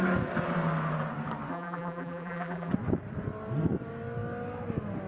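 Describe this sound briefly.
Midget race car engines running at racing speed as several cars pass close by in turn.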